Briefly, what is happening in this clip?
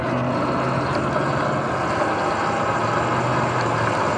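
Sur-Ron X electric dirt bike ridden over rough grassy ground: the steady high whine of its electric motor over a rushing, rumbling ride noise.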